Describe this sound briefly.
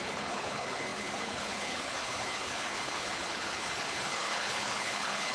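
Ship's engine-room machinery running, with the MAN B&W 6S50MC-C two-stroke main engine and its turbocharger.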